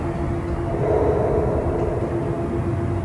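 A low, steady hum with a few faint held tones.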